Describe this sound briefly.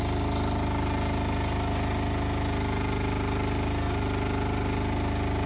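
Mud Hog mortar mixer's engine running steadily at constant speed while the mixer's paddles churn a batch of hempcrete.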